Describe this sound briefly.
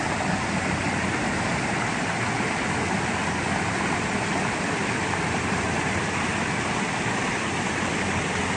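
Small mountain stream rushing and splashing over rocks in a steady, unbroken flow.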